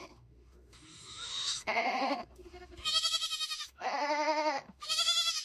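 An animal bleating: about five wavering, quavering calls, the first rising in pitch, each lasting half a second to a second, with the loudest in the middle of the run.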